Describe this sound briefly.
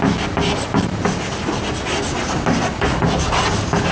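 Chalk writing on a chalkboard: a run of irregular taps and short scratching strokes as a word is written out.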